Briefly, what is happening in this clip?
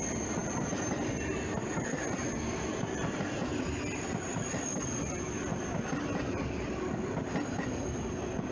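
Two coupled TGV Atlantique high-speed trainsets running past close by: a loud, steady rumble of wheels on rails with a rhythmic clatter over rail joints and a thin high wheel squeal that comes and goes.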